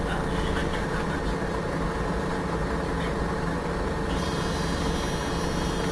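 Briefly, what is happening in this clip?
Iveco Crossway LE city bus engine idling steadily while the bus stands at a stop.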